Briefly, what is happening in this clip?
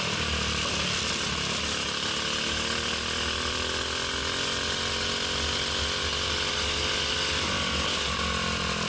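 Briggs & Stratton LO206 four-stroke single-cylinder kart engine heard onboard at racing speed. Its pitch rises and falls again and again as the throttle comes off for the corners and goes back on out of them, over a steady rush of wind noise.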